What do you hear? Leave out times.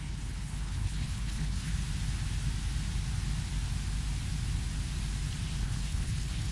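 Steady hiss with a low, flickering rumble beneath it, with no singing.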